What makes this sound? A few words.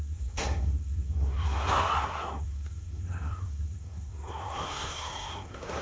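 blowing through straw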